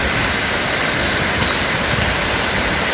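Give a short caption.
Fast, shallow river rushing over stones and rapids, a steady, even wash of white water.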